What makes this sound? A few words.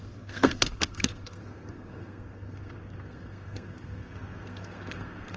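fish handling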